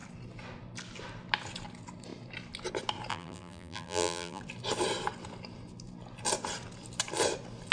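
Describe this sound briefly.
Close-miked eating of soft steamed egg custard: wet chewing and mouth sounds, with a spoon clicking and scraping against an earthenware pot.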